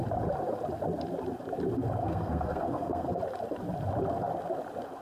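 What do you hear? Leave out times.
Muffled underwater noise recorded by a camera in the sea: water moving around the camera, in uneven low surges with nothing high in it.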